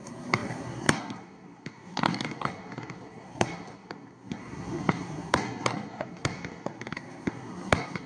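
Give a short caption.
Fireworks display.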